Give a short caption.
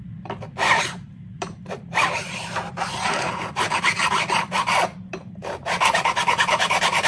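A metal file rasping along the edge of a guitar fretboard, filing the protruding ends of stainless steel frets flush.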